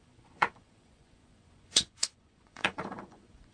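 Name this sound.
steam engine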